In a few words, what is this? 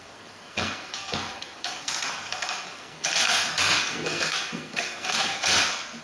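footsteps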